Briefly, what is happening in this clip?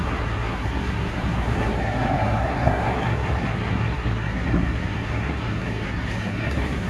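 Steady low hum of an idling car engine.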